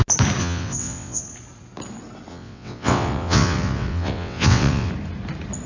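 Basketball thudding on a hardwood gym floor and into hands, a handful of sharp hits ringing in the large hall, the loudest about four and a half seconds in. Short high sneaker squeaks between them.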